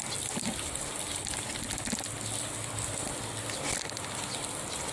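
Scattered light clicks and knocks over a faint steady hum, with one sharp click about four seconds in.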